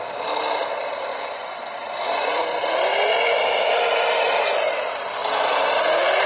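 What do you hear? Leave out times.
Radio-controlled model construction vehicles running.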